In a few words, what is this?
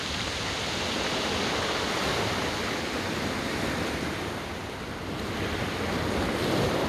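ocean waves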